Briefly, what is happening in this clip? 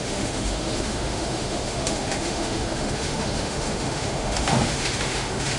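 Sliced sucuk sausage and peppers sizzling steadily in a frying pan on a gas burner.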